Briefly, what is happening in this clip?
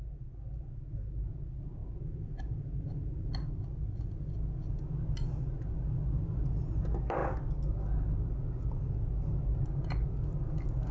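A steady low rumble that grows louder, over scattered light clicks and taps of a metal copier cleaning-blade bar and a screwdriver being handled.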